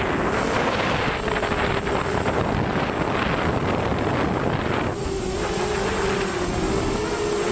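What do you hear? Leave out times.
Hexacopter's brushless motors and propellers whining in flight, heard close up from the frame, the pitch swinging up and down again and again as the throttle changes, over a steady rushing hiss.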